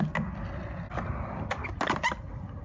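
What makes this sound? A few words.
skateboard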